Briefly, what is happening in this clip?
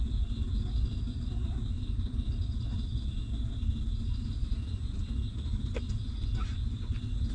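Steady low rumble.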